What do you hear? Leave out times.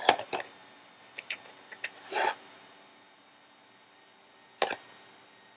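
Light clicks and short scrapes from a small eyeshadow palette being handled while shades are swatched.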